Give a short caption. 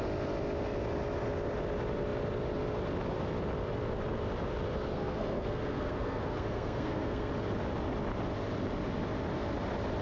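Engine of a moving vehicle, recorded on board, running steadily under a constant rush of wind over the microphone.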